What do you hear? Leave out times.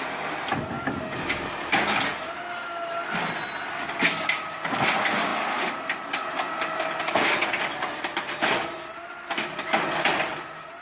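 Automated side-loader garbage truck dumping a wheeled cart.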